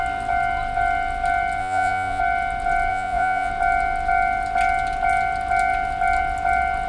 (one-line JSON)
{"title": "Nanchang St., Luodong Township - Rainy Day", "date": "2013-11-07 09:57:00", "description": "Standing in front of a railroad crossing, The traffic sounds, Train traveling through, Binaural recordings, Zoom H4n+ Soundman OKM II", "latitude": "24.67", "longitude": "121.77", "altitude": "8", "timezone": "Asia/Taipei"}